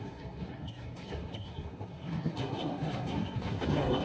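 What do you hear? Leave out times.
Street noise of a small motor cart rattling past close by while a column marches on the road.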